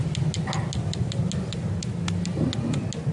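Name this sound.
clicking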